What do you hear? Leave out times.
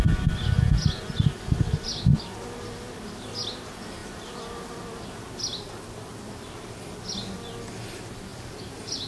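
Honeybees buzzing around an open mating nuc as frames covered in bees are lifted out, a faint steady hum.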